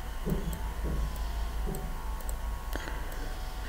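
Several faint computer-mouse clicks over a low steady hum.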